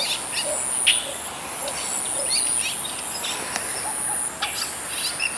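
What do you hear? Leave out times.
Call recording for the Australian Little Bittern: runs of short low notes among other wetland bird calls, over a steady high insect buzz.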